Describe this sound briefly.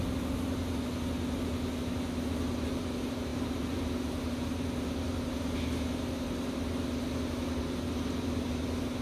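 Steady mechanical hum with a constant low tone, from a running motor.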